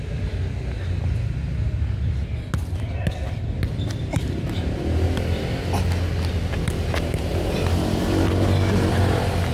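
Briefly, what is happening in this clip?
A football struck by foot and knee while being juggled.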